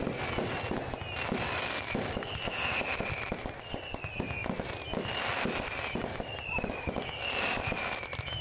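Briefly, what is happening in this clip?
Fireworks going off: a dense, continuous crackle of sharp pops and bangs.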